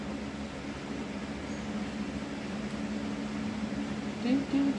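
Coloured pencil scratching on paper, over a steady low electrical hum in the room. A woman's voice comes in briefly near the end.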